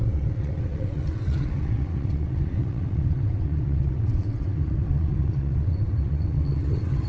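Steady low rumble of engine and road noise inside a moving car's cabin. A faint high whine joins in about five and a half seconds in.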